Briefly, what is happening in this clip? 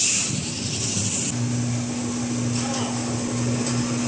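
Kitchen towel paper rewinding line running with a steady low machine hum.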